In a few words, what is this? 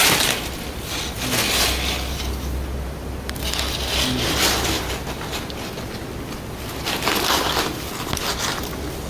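paper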